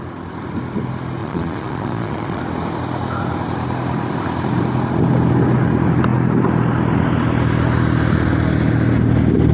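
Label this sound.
aircraft engine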